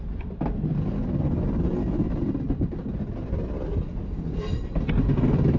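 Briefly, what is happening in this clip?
Green Line Express passenger train running on the rails: a steady heavy rumble with scattered wheel clicks and knocks, and several brief high-pitched wheel squeals.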